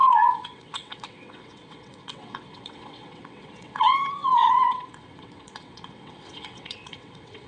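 Kittens meowing over a bowl of wet food: one short meow ending just after the start, and a second, wavering meow about a second long starting about three and a half seconds in. Between the meows come soft, scattered clicks of chewing and lapping.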